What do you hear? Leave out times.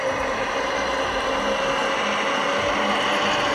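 Tamiya RC Freightliner Cascadia truck's electric motor and gearbox whining steadily as it rolls over gravel, growing louder as it drives closer.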